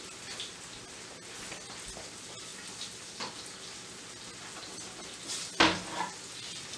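A flour-coated beef rump roast searing in a hot skillet, with a steady crackling sizzle as it browns. About five and a half seconds in there is a single sharp knock.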